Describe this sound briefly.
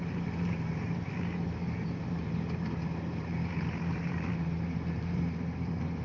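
Steady engine drone of a rice combine harvester cutting a paddy field, with a constant low hum.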